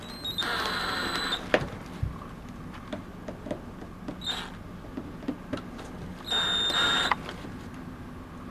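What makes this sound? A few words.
cordless drill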